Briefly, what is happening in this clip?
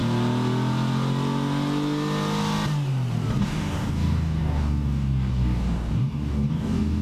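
Pontiac Fiero race car's engine at full racing effort, heard from inside the stripped cabin. Its pitch climbs under acceleration and drops sharply several times.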